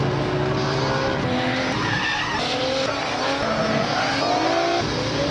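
Drift cars at full throttle, engines revving high with tyres screeching as they slide. The engine notes climb and drop back several times as the drivers work the throttle.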